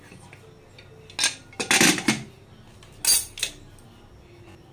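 Metal clattering on an aluminium pressure cooker as the cooked rice is stirred, then two sharp clanks about three seconds in as the cooker's lid is set on. The loudest clatter comes about two seconds in.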